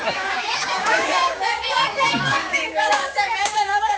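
A small group of adults talking over one another and laughing. A few sharp taps come about three seconds in.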